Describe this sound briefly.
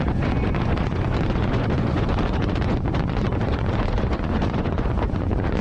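Wind buffeting the microphone on a moving motorcycle, over the steady low drone of its engine at cruising speed.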